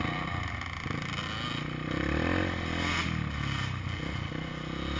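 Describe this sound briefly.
Dirt bike engine running on a trail ride, its revs rising and falling again and again with the throttle and gear changes.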